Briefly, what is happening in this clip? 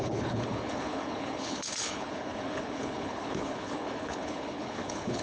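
A few scattered metallic clinks and knocks as the steel parts of a welded gate frame are handled.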